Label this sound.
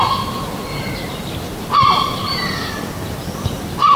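bird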